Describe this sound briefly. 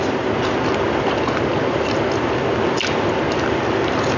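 Mouth sounds of eating biryani by hand: chewing.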